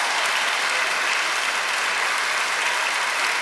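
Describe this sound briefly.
Audience applauding loudly and steadily for a long stretch, with a few voices calling out over the clapping.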